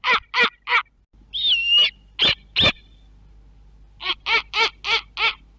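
A bird calling in short, harsh notes about three a second: four at the start, two more just before the three-second mark, and a run of five near the end. About two seconds in comes one whistled note that drops in pitch.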